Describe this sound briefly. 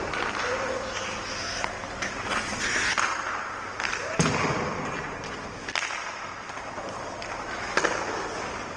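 Ice hockey skate blades scraping and carving across the ice close by, with a few sharp knocks and thuds of sticks and pucks.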